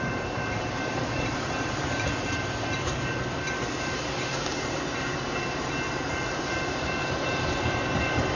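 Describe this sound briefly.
Metra bilevel commuter coaches rolling steadily past at close range: a continuous rumble of steel wheels on the rails.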